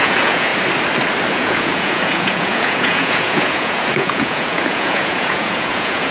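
Steady outdoor background hiss in quiet woodland, with a few faint small clicks and one sharper click about three and a half seconds in.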